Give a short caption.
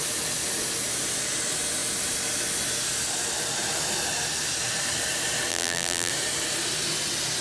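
Plasma cutter cutting around the outside perimeter of a metal flange plate: a steady, continuous hiss of air and arc.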